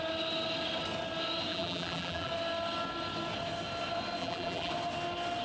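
Narrow-gauge electric railcar of the Sangi Railway Hokusei Line running along the track: a steady rumbling running noise with several high, steady whining tones over it.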